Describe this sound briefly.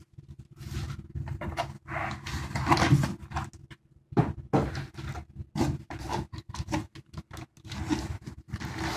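Corrugated cardboard shipping box being handled: flaps folded back and inner packing pulled out, in irregular rustles and scrapes of cardboard.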